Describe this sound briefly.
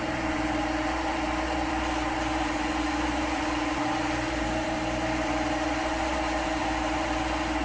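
CNC lathe simulator's machining sound.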